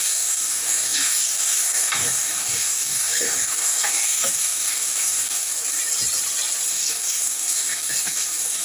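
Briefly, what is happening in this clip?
Chicken and tinned tomatoes sizzling in a frying pan on high heat, stirred with a spatula, with a few sharp knocks of the spatula against the pan.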